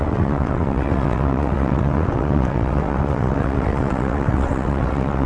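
Steady low rumble of distant jet airliners flying overhead.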